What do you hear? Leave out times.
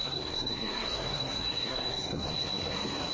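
Locomotive cab noise of Valley Railroad No. 3025 running along the line.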